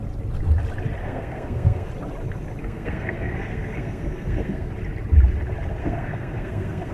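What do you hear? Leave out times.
Steady low rumbling water noise with a few dull thumps.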